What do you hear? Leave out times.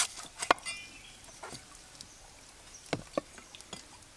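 A large knife chopping into the husk of a whole green coconut on a wooden chopping block.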